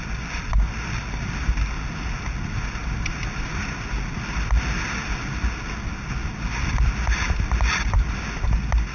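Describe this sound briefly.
Steady wind rush on a helmet camera's microphone while riding a galloping horse.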